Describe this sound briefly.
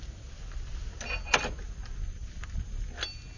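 Metal parts of a hydraulic ball-joint press (cylinder, thrust pieces and press frame) clicking and clinking as they are handled and fitted onto the ball joint of a front suspension.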